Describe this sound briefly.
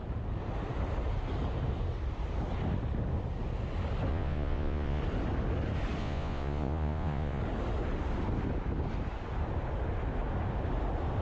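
Ocean surf breaking and washing over shoreline rocks, a continuous rush that swells with each wave, with wind buffeting the microphone.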